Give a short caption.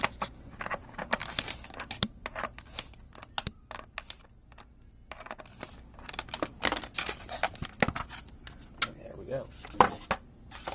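Irregular clicks, taps and scrapes of hard plastic and small metal parts, with some rustling, as a diecast stock-car model is unscrewed and worked loose from its plastic display base.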